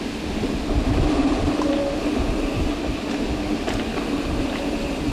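Mountain bike rolling along a dirt singletrack: a steady rumble of the tyres on the trail and wind on the microphone, with a constant hum under it. A single sharp clatter comes near the end.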